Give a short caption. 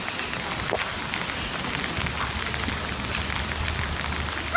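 Light rain falling, heard as a faint hiss with scattered drop ticks.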